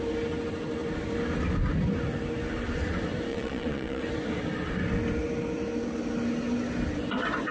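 Crawler excavator's diesel engine running steadily while it works, with short louder noises about one and a half seconds in and again near the end.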